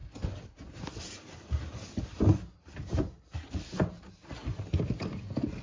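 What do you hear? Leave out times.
Cardboard box and foam packaging being handled while unboxing: irregular rustling, scraping and knocks, with a few sharper knocks.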